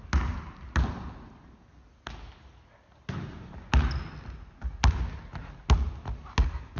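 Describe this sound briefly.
Basketball bouncing on a hardwood gym floor.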